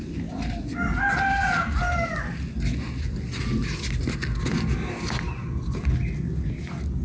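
A rooster crowing once, a single call of about a second and a half, heard about one and a half seconds in. A few faint clicks and taps follow.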